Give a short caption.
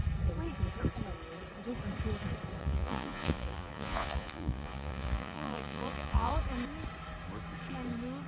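Wind buffeting a phone's microphone: a gusty low rumble that rises and falls, with faint distant voices underneath.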